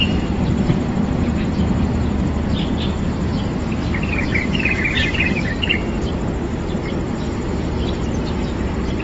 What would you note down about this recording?
Birds, In a small park, Traffic Sound, The weather is very hot, Zoom H2n MS+XY